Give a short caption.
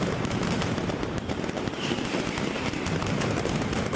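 Mascletà firecrackers going off in a rapid, continuous barrage of bangs, with no break, and a few brief whistles cutting through.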